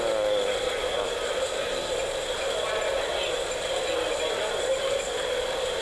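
Indistinct background chatter of several people over a steady electrical hum.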